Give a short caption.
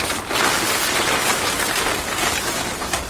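Rustling of a rain poncho being pulled on over the head and shoulders.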